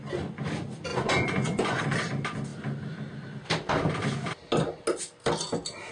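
Glass bottles clinking and rustling in an open refrigerator over a low steady hum, then a sharp knock as the fridge door is shut about three and a half seconds in. Several sharp clicks and clacks of a glass bottle being handled on the counter follow, loudest near the end.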